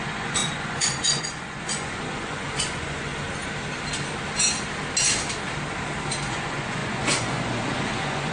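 Repair-shop background: a steady low hum with about eight short, sharp clicks and clinks scattered through it.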